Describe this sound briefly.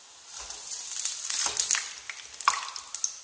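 Urad dal vadas deep-frying in hot oil with a steady sizzle.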